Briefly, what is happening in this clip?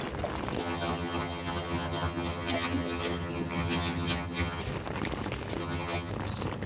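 Water pouring from a plastic bottle into an aluminium camping kettle, over a steady patter of rain on the tent.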